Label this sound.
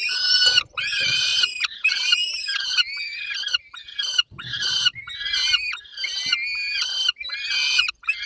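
peregrine falcon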